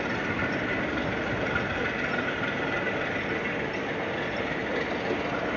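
Passenger train moving slowly past, with the diesel locomotive on its rear running as it goes by. The noise is steady, with a faint high tone held over it.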